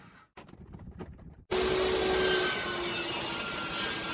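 A few light knocks as the board is handled, then a table saw starts suddenly just under two seconds in and rips the board to width: a loud, steady whine and hiss. Its pitch dips slightly as the blade takes the cut.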